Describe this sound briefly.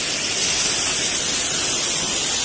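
Steady rushing hiss of water falling at a waterfall, even and unbroken throughout.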